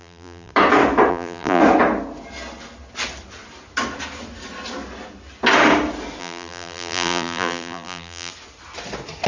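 Several sharp metal clunks and rattles as a ratchet strap's buckle is released and the strap is unhooked from the car's front end. The loudest clunk comes near the end.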